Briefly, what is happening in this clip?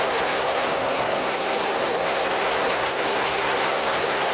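Steady rush of wind and road noise on an electric racing motorcycle at track speed, with no engine sound and a faint whine that wavers slightly in pitch.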